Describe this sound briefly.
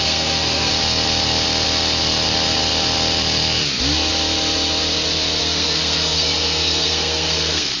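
STIHL KM 131 R KombiEngine driving an HL-KM 145 long-reach hedge trimmer, running at high revs with the blades cutting.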